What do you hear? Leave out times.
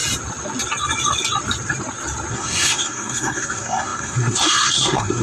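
A stainless steel pot of sotanghon noodle soup boiling on a gas burner.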